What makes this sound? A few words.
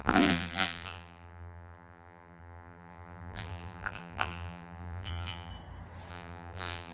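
metal parts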